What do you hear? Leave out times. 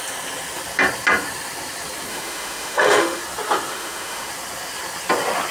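Potato fries deep-frying in hot oil in a black wok, a steady sizzle.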